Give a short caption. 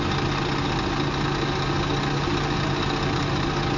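Heavy diesel engine idling steadily.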